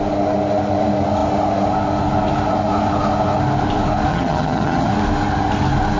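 Silvercrest Monsieur Cuisine Connect kitchen robot running its motor at a steady speed, the blade turning bread dough in the closed steel bowl. It gives an even mechanical hum with one steady tone.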